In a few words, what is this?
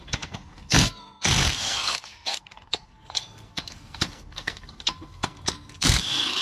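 cordless drill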